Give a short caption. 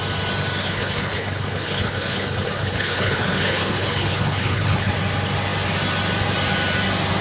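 Kubota tracked combine harvester's diesel engine running steadily as the machine drives along on its tracks.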